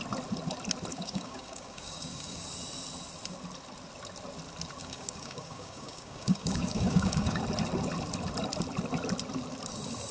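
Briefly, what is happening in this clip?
Scuba diver breathing through a regulator, heard underwater: a short hiss on each inhale.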